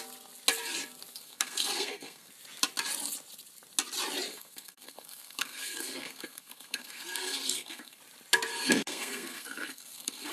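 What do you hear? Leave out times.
A metal spoon stirring a thin rice-flour and coconut-milk batter in a metal basin. The batter sloshes and squelches in uneven strokes, and the spoon clicks and scrapes against the bowl.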